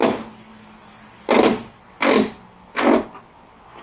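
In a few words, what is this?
sawmill frame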